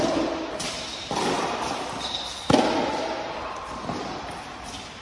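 Tennis rally on an indoor court: the racket hits and ball bounces land as a string of sharp pops, each with a long echo in the large domed hall. The serve is struck at the start, and the loudest hit comes about two and a half seconds in.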